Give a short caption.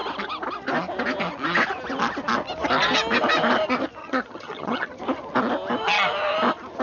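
A flock of farm poultry calling over one another, many loud pitched calls overlapping throughout.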